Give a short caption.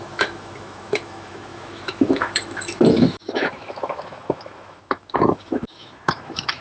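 Irregular clinks, clicks and knocks of metal engine parts and tools handled on a steel workbench during assembly of an IAME X30 two-stroke kart engine.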